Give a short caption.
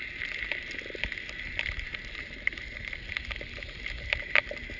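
Underwater sound picked up by a GoPro in its waterproof housing.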